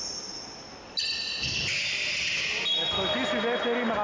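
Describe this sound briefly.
A basketball bouncing on a hardwood gym floor a few times, with voices echoing around the hall.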